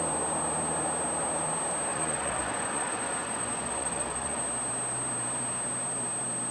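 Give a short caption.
Steady rushing background noise at an even level.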